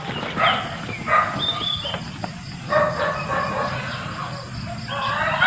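Chickens calling in several short bouts, with the longest run of calls near the end.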